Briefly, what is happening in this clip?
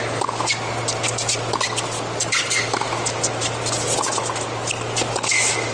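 A tennis rally on a hard court: sharp pops of racket strings hitting the ball and of the ball bouncing, at irregular intervals, with short squeaks of tennis shoes on the court. Under them lies a low murmur of a large stadium crowd and a steady low hum.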